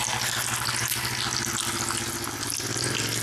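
Catfish frying in oil in a small wok over a wood fire: a steady sizzle with many scattered crackles and pops. Under it a low steady hum grows a little louder about two and a half seconds in.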